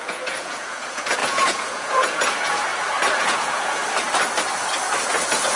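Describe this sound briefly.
Carriages of a 15-inch gauge miniature railway train rolling past on the rails, the wheels clicking over the rail joints over a steady hiss of wheels on track.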